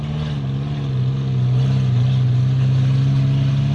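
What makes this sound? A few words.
car engine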